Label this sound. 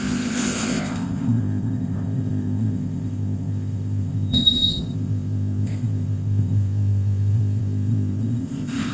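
elevator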